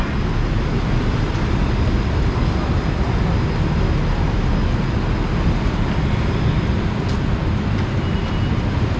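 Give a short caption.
City street ambience: steady road traffic noise of passing vehicles.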